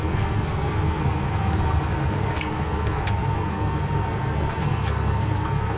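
Steady low machine hum with a thin steady tone above it, and a few faint clicks of a spatula stirring rice porridge with vegetables in a pot.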